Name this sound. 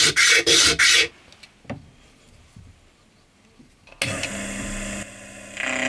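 sanding and milling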